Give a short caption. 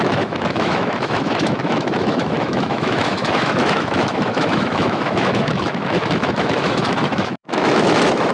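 Wind rushing over the microphone of a phone held out of a moving passenger train, over the train's running noise.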